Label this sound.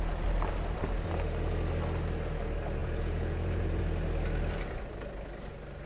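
truck engine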